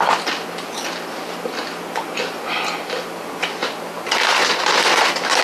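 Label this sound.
chip bag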